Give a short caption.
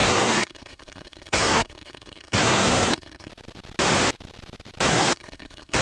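Static hiss from a blank stretch of videotape playing back.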